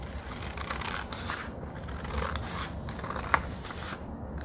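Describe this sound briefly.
Scissors cutting along a creased fold line in a long strip of paper.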